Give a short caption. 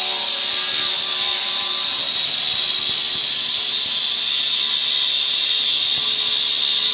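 Handheld electric stone saw with a diamond blade running steadily as it cuts through a granite countertop slab, a continuous high whine.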